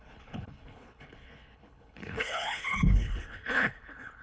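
Things knocked flying by a cat: a heavy thud about three seconds in, with a short clatter after it. A rising, cry-like voice sounds over the thud.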